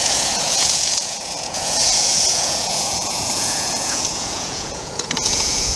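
Burger frying in a pan on an MSR Pocket Rocket 2 gas camping stove, a steady high sizzle with the flame burning hot, dipping briefly about a second in. A few light knocks of the pan near the end.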